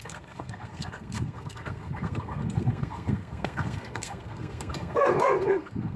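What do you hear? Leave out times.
Husky panting as it runs ahead pulling a bicycle, over a steady low rumble of the tyres on concrete sidewalk.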